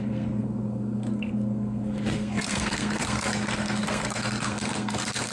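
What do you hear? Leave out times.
Soft crinkling and rustling of a plastic zip-top bag as hands handle tomato slices, in two spells of quick light crackles with a short lull between. A steady low hum runs underneath.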